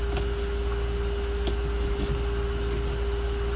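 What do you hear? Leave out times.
A few faint, irregular computer mouse clicks, about half a dozen, over a steady hum with a constant tone.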